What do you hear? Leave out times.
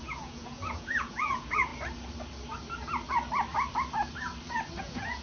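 Toy poodle puppies, nearly a month old, whimpering in a quick run of short, high squeaks.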